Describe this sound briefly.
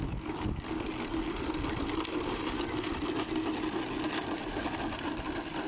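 Hard plastic wheels of a child's ride-on tricycle rolling over asphalt: a continuous rolling rumble that slowly fades as the trike moves away.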